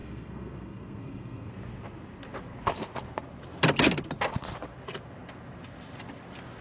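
Low rumble inside a Toyota pickup's cab that drops away about a second in as the truck stops. Then a cluster of sharp clicks and knocks from handling the camera and the truck's fittings, mostly between about two and a half and five seconds in.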